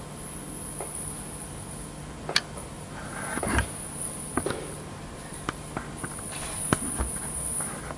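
Live electroacoustic sound from a sound-costume performance: sparse clicks and crackles, one sharper click a little before the middle, over a thin high hiss that swells and fades in stretches.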